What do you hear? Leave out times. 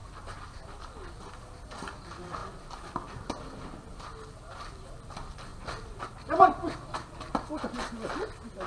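Tennis rally on an outdoor court.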